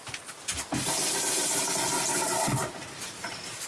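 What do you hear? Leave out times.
Light taps and clatter of plastic measuring cups and a spatula handled on a counter during soap pouring.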